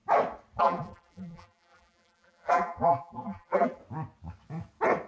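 A dog barking in short bursts: two or three barks, a pause of about a second, then a quicker run of barks, excited play barking during a game of putting toys in a box.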